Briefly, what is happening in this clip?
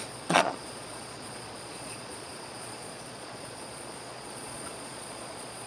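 Steady high-pitched insect chorus, two thin pitches holding throughout.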